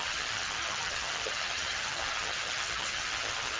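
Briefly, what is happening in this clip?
Steady rushing of running water, like a small stream flowing over rock.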